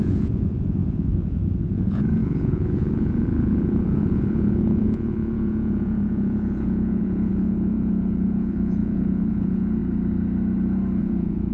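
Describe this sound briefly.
V-twin ATV engine running hard under load while riding through mud, its pitch rising and falling with the throttle.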